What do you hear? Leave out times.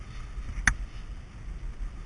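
Mountain bike rolling along a gravel forest singletrack: a steady low rumble of the tyres on the trail.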